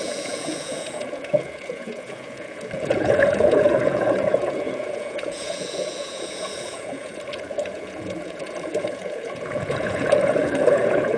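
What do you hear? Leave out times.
Scuba breathing heard underwater through a demand regulator.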